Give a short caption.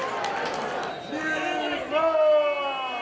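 Shouting voices at a football match over a haze of stadium crowd noise.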